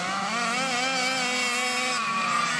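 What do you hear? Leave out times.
Several 1/5-scale RC sprint cars' small two-stroke gas engines buzzing together as they race, with overlapping pitches that keep rising and falling as the cars rev up and back off.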